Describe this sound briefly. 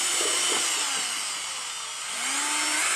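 Cordless drill running in three long runs, boring through thin tin sheet. Its whine sags in pitch under load and climbs again as the bit frees.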